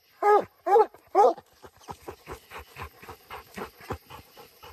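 Redbone coonhound barking treed at a raccoon up the tree: three loud barks in quick succession, then rapid panting at about four breaths a second.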